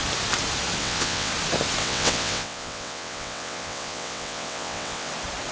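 Steady rushing of a rocky mountain stream, with a few faint ticks in the first half; a little under halfway through it drops to a quieter, even rush.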